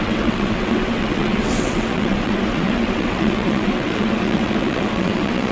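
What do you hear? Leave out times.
Steady rumble and low hum of an R142A subway train standing at an underground platform.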